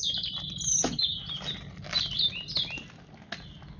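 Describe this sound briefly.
Garden birds chirping and singing in short calls, together with irregular rustling and crinkling of a deflated vinyl swim ring being unfolded and handled.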